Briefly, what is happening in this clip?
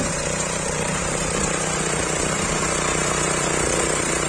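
KishonKraft KK-IC-200P 5 HP four-stroke petrol power weeder engine starting up and running.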